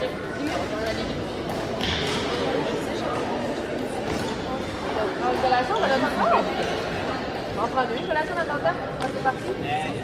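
Echoing sports-hall hubbub: children's voices and calls, with a few short sharp hits from badminton rackets striking shuttlecocks in the second half.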